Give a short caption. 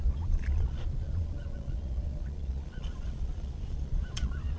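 Steady low wind rumble on the microphone over open water, with faint bird calls and a few light clicks.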